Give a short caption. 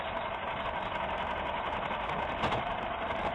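RC car motor whining, its pitch repeatedly rising and falling as it speeds up and slows, over steady rolling noise, heard from a camera mounted on the car itself.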